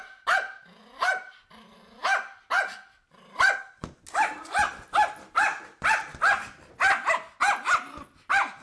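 Miniature schnauzer barking in rapid runs of sharp, high barks; they come more sparsely about one and a half to three and a half seconds in, then speed up to nearly three barks a second.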